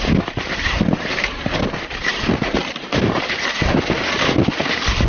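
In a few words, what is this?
skis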